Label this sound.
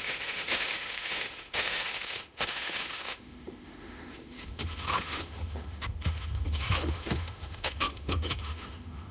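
aluminium foil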